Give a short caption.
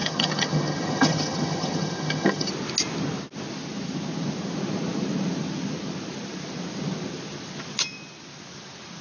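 Sharp clicks of a fibre-optic cleaver and its fibre-holder clamps being worked by hand, over faint handling noise.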